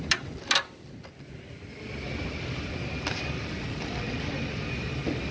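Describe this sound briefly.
Auto repair shop background: a steady low hum, broken by sharp knocks.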